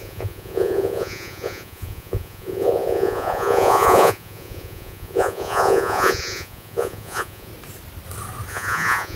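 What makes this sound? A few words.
marker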